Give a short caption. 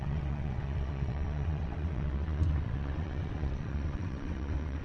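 Cabin noise of a 2005 Chrysler Town & Country minivan driving on a highway: a steady low rumble of tyres, wind and engine, with a faint engine whine drifting in pitch.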